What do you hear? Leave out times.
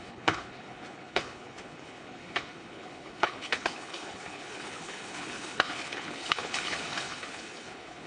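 Irregular sharp knocks of a blade chopping into a bamboo stalk, about a dozen strokes, with rustling of bamboo leaves as the stalk shakes.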